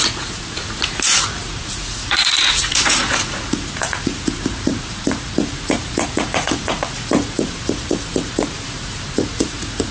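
A short rustle of wiping, then a stirring stick clicking lightly and irregularly against the mixing container, about two or three clicks a second, as pigment powder is stirred into epoxy resin.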